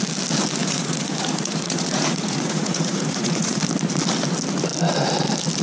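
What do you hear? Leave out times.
Small campfire of dry twigs and kindling burning up, with a steady hiss of flame and many sharp crackles and pops.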